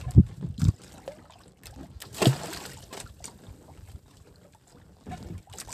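Water sloshing against the hull of a small fishing boat at sea, with scattered knocks and thumps on board and a brief louder rush of noise about two and a half seconds in.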